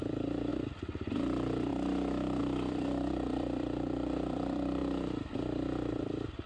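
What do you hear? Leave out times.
2018 KTM 350 XC-F's single-cylinder four-stroke engine running under load on a dirt trail.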